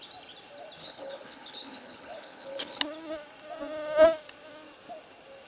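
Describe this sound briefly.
Mosquitoes whining around the microphone, faint and steady.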